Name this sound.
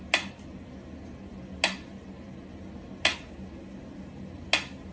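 metronome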